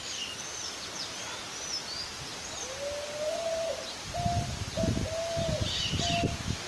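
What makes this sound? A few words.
hoe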